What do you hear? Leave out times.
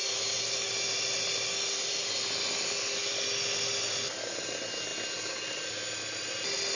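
Electric hand mixer running steadily, its twin beaters whipping a yellow egg batter in a bowl.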